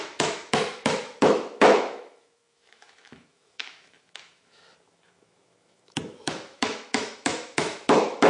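Hammer driving nails into plywood underlayment: a run of quick, evenly spaced blows, about three or four a second, each run sinking a nail. The blows stop about one and a half seconds in, a few faint clicks follow, and a second run of about ten blows starts near the middle.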